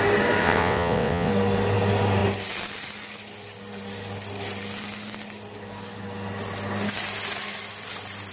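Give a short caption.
Eureka PowerSpeed upright vacuum running on carpet, with a steady motor hum and whoosh that swells and fades as it is pushed back and forth.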